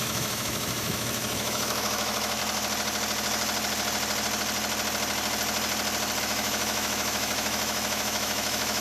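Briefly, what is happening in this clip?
Diesel engine of a 30 kVA generator set running steadily under electrical load.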